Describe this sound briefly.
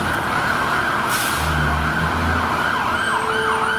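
Emergency vehicle siren in a fast yelp.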